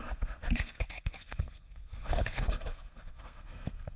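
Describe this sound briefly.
Scraping and rustling against tree bark as someone clambers barefoot along a fallen tree trunk with the camera on them.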